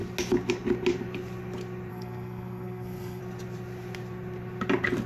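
Hard plastic clicks and knocks as a dicing-kit cleaning tool is fitted and pressed against a food processor's dicing grid. There is a quick run of about half a dozen clicks in the first second and a half and a few more near the end, over a steady low hum.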